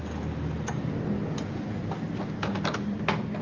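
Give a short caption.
Clicks and light rattles from a screwdriver working loose the fasteners of a motorcycle's plastic front cover, with the cover being handled and lifted.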